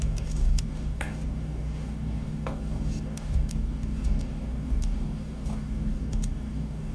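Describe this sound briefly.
Computer keyboard and mouse clicks, scattered and irregular, over a steady low hum.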